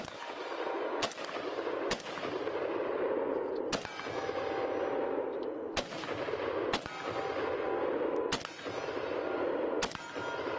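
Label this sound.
rifle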